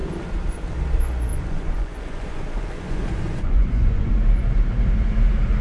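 Off-road recovery truck driving along a rough dirt track, its engine running under a steady low rumble of tyre and wind noise picked up by an outside-mounted camera. The sound changes abruptly about three and a half seconds in, where a different camera takes over.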